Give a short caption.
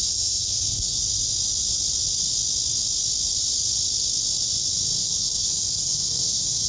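Chorus of cicadas buzzing in a continuous high-pitched drone.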